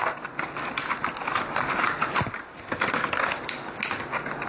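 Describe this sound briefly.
Littlest Pet Shop toy packaging being worked open by hand.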